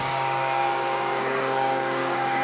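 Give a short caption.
Handheld leaf blower running steadily at a constant pitch, blowing dust off a paver driveway.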